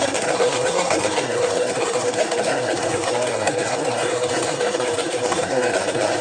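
Domestic sewing machine running steadily at speed, stitching knit fabric on its overlock stitch setting, an even whirr with a constant hum and no pauses.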